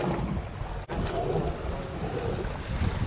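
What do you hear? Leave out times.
Strong wind buffeting the microphone over choppy sea, with waves sloshing against the boat's hull; the gusts come and go unevenly.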